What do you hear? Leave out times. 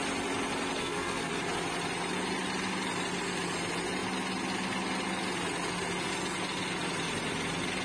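Backhoe loader's diesel engine running steadily as it digs soil, its note shifting a little as the digging arm works.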